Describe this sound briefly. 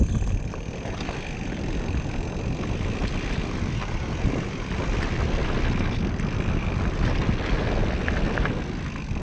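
Mountain bike being ridden over a dirt trail: wind buffeting the microphone, tyres rolling and the bike rattling, with many small knocks as it goes over bumps.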